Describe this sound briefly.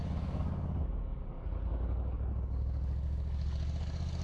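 Argo Aurora 950 8x8 amphibious ATV's engine running steadily, its pitch shifting now and then.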